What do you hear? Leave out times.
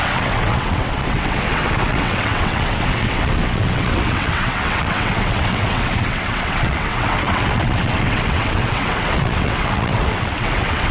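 Wind buffeting the microphone over the rushing, splashing wake of a boat under way.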